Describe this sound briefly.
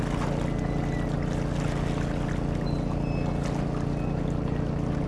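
A crane's engine running steadily as it hoists a net basket of fish.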